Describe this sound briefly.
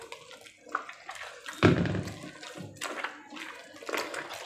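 A hand squeezing and kneading churned cream in a metal bowl, with wet squelching and sloshing in uneven strokes as the butter separates from the buttermilk.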